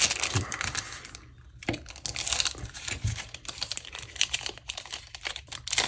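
A wrapped trading-card pack being opened and handled: irregular crinkling and tearing of the wrapper, with light clicks and rustles as the stack of cards is pulled out. The rustling comes in several bouts with short pauses between them.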